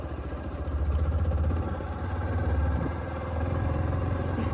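Small motorcycle engine running under the rider while riding. It grows louder about a second in, eases slightly around three seconds, then picks up again.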